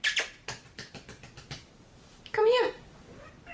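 A house cat meowing once near the end, after a run of short clicks and taps starting about half a second in. She is crying for her owner, who is out of her sight.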